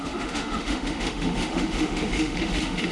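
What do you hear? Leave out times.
Machinery running with a steady, quick, even chugging beat.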